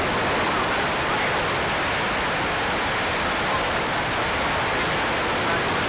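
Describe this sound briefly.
Soyuz rocket's first-stage engines firing at liftoff.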